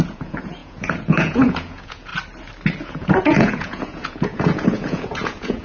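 Pug puppy making short whimpering vocal sounds in a few bursts, with light clicks of its claws on a wooden floor.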